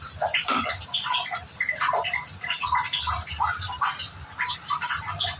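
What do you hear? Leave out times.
Scattered light clicks and crackles.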